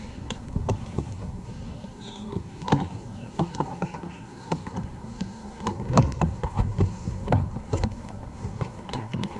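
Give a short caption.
Hand screwdriver driving a screw into a Toyota Prius's plastic door trim panel, with handling of the trim: an irregular scatter of sharp clicks and knocks over a low steady rumble.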